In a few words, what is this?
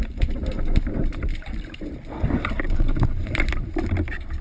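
water splashing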